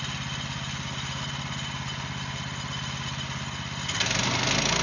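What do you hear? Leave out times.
Gas engine of a Woodland Mills portable bandsaw mill running steadily.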